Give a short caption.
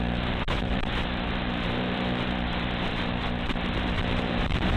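FPV quadcopter's brushless motors whining in flight, heard through the craft's onboard microphone as a dense buzz of several pitches that shift a little with throttle.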